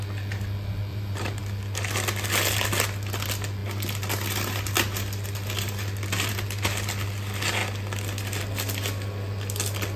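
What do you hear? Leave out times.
Plastic instant-noodle packet crinkling as it is handled and cut open with scissors, mostly in the first two-thirds.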